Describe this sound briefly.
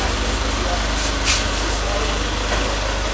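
A steady low rumble under faint, indistinct murmured voices.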